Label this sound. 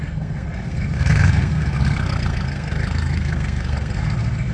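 car engine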